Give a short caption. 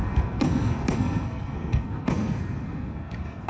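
Fireworks going off in rapid succession.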